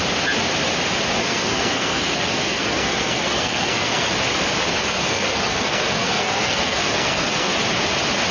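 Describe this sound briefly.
Swollen, muddy forest stream rushing steadily, a continuous even wash of fast-flowing water.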